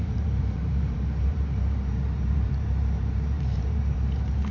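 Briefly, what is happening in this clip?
Stainless-steel pot of sheep-trotter broth bubbling on the boil with a steady low rumble.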